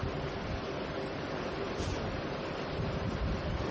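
Steady rushing background noise, like hiss, with a faint steady hum beneath it.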